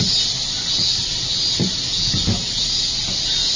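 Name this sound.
knife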